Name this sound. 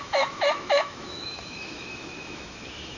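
turkey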